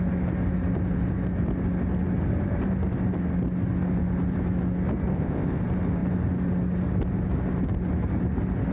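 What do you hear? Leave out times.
Mercury outboard fitted with a jet drive running at full throttle as the boat speeds up to about 34 mph, a loud, steady engine drone under wind noise on the microphone and rushing water.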